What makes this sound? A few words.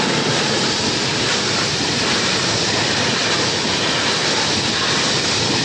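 freight train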